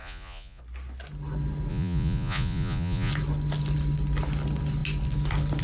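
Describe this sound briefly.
Silicone spatula folding and scraping thick mascarpone cream in a glass bowl: faint squishy sounds with a few sharp clicks.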